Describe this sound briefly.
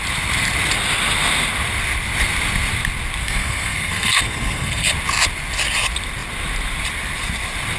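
Wind buffeting an action camera's microphone outdoors as a steady low rumble.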